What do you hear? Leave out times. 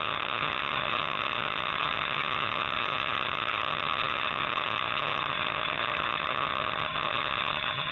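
Motorcycle running hard at racetrack speed, heard from an onboard camera: a loud, steady rush of wind and engine noise with little change in pitch.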